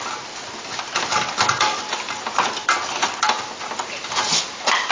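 Small plastic and metal clicks, taps and scrapes as the CRT socket board is pushed back onto the picture tube's neck and the TV chassis and its cables are handled. A couple of louder clicks come about five seconds in.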